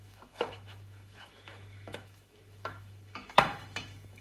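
Pieces of cooked meat being laid into a metal oven tray: about six scattered knocks and clinks, the loudest about three and a half seconds in, over a steady low hum.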